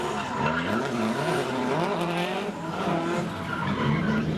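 Drift car sliding through a corner, its engine revving up and down several times with tyre squeal from the spinning rear wheels.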